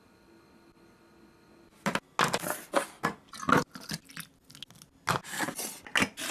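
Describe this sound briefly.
Close-up kitchen handling sounds from making and packing a lunchbox. Sharp clicks and taps come with stretches of rustling and crinkling.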